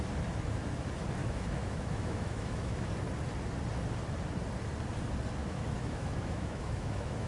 koeln, window, descending thunder & rain
rain during a thunderstorm.
recorded june 22nd, 2008.
project: "hasenbrot - a private sound diary"